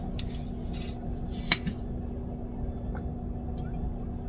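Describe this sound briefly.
A few sharp, isolated clicks over a faint steady hum.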